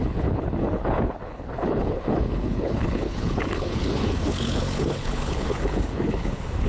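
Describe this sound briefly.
Wind rumbling on the microphone over steady street traffic.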